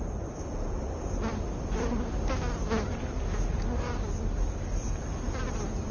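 Insects droning steadily at a high pitch, faint, with a few soft short sounds scattered through it from about one and a half seconds in.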